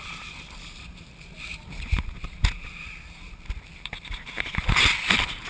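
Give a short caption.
Handling noise from a hand-held GoPro in its waterproof housing.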